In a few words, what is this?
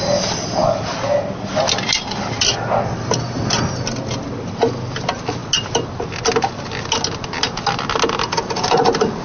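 hand tool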